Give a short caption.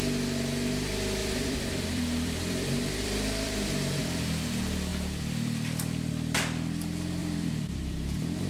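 Turbocharged SR20DET inline-four engine running, its speed stepping up and down unevenly.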